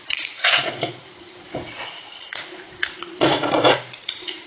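LEGO plastic pieces being handled and pressed together: scattered clicks and short rustles, with one sharp snap about two and a half seconds in.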